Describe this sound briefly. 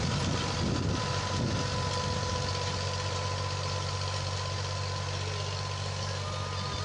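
Farm tractor's diesel engine running steadily as it pulls a rotary tiller through the soil.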